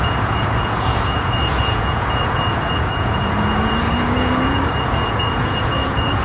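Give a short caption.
Distant Boeing 787-10 airliner taxiing onto the runway, its jet engines at taxi power.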